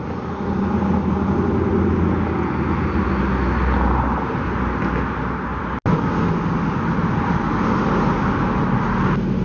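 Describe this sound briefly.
Road traffic passing.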